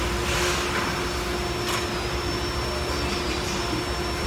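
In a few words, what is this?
wire stripper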